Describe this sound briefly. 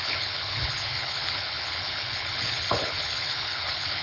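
Sliced peppers and onions sizzling as they fry in an aluminium pot, stirred with a wooden spoon.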